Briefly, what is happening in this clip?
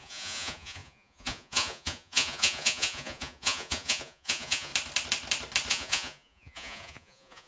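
Imperial Good Companion portable manual typewriter being typed on.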